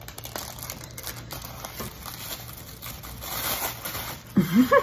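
Packaging crinkling and rustling in the hands, with tearing, as a mail-order package is handled and opened.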